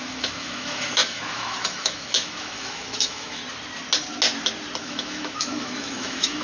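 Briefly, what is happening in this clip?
Wooden chopsticks clicking and tapping against a ceramic plate while noodles are picked up. The sharp clicks come at irregular intervals, a dozen or so, some loud and some faint, over a faint steady hum.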